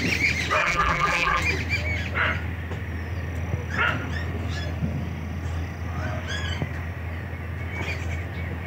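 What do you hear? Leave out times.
Background animal calls.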